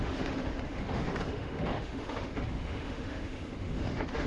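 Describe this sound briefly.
Mountain bike riding a rocky dirt trail, its tyres and frame rattling over the rocks with many short knocks. A steady hum and heavy wind noise on the camera's microphone run under it.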